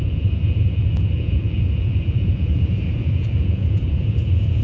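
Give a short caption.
Cabin noise of a Nozomi Shinkansen bullet train running at speed.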